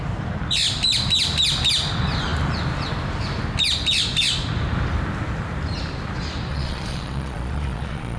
Kievitslaan, Rotterdam, Netherlands - Birds
A few birds on a sunny winter Sunday. Recorded with zoom H8